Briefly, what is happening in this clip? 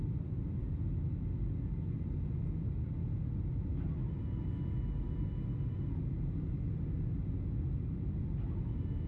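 Steady cabin noise inside a Boeing 757 on approach: the low, even roar of the jet engines and air rushing past the fuselage, with a faint steady whine above it.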